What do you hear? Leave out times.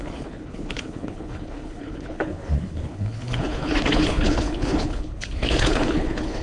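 Mountain bike rolling along a dirt trail.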